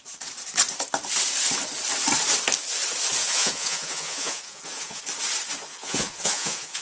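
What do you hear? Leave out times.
Plastic packaging bag crinkling and rustling in quick, dense crackles, with cardboard packing being handled and scraped, as a boxed subwoofer is unwrapped.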